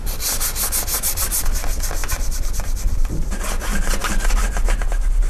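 A cloth scrubbing hard against the plastic front of an old Sony CD-ROM drive, rapid back-and-forth strokes wiping off the stained, peeling label residue.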